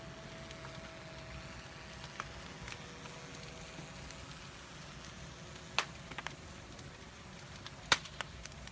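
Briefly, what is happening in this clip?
A large fire, a burning wooden king boat and the blazing pile beneath it, with a steady low rushing roar of flames.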